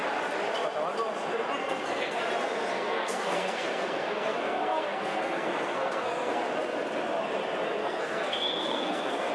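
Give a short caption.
A crowd of many voices talking and calling out at once, a steady babble echoing in a large indoor hall.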